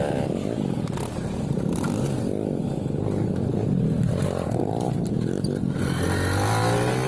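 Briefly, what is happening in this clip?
Dirt bike engine running under way on a rough trail, its revs rising and falling with the throttle.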